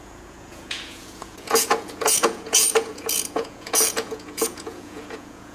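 Socket ratchet wrench clicking in an irregular run of strokes for about four seconds, after a single click about half a second in, as it loosens the engine oil drain plug to drain the oil.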